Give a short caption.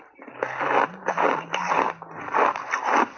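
A person biting and chewing refrozen ice chunks.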